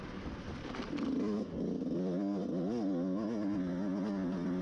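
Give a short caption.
Off-road vehicle engine pulling hard on a loose dirt climb.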